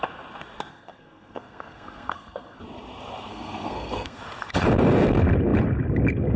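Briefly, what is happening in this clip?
Muffled gurgling and bubbling of water with short knocks and pops, picked up by a camera held underwater.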